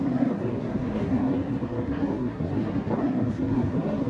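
Nankai electric train running at speed, heard from inside the front car: wheels on the rails with a steady low hum.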